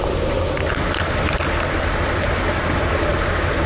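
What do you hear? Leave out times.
Sharp cracks and clicks of raw blue crab shells being pried apart by hand, scattered irregularly.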